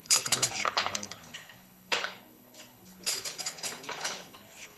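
Backgammon dice thrown and clattering on the board, with checkers clicked into place, in several short bursts of clicks.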